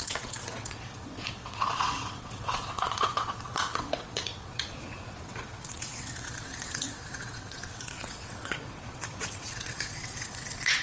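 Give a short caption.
Crack-Ups popping candy crackling and popping in the mouth.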